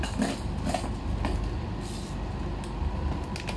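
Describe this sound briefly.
Plastic packaging crinkling and crackling as a toy is unwrapped, with scattered light clicks and rattles of plastic toys.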